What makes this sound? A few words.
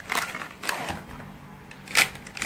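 plastic packet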